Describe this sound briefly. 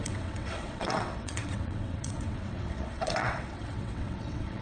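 Small hard clicks and taps, about five spread apart.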